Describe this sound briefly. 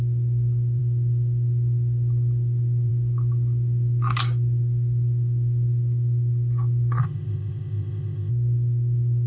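A steady low electrical hum, with a few light clicks of a metal cuff bracelet being handled.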